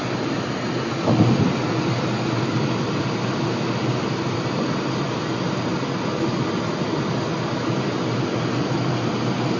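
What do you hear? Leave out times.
Steady rushing wind and road noise from a moving car with an open window.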